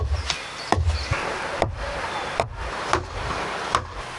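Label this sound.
wood knocking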